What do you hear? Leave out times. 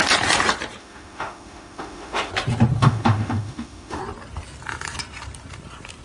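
A cat chewing and crunching a small dry treat taken from a person's fingers: faint, irregular crunches.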